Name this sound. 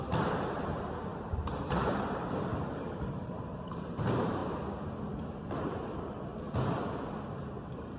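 squash ball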